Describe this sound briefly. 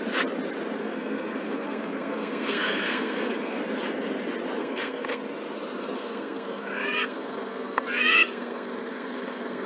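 Black-billed amazon parrot calling from a field recording.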